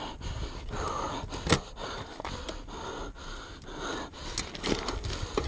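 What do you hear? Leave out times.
A person panting hard and out of breath after hard exertion, with scattered sharp clicks.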